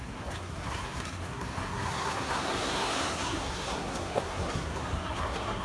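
Small waves washing onto a sandy beach, the surf noise swelling to its loudest about halfway through.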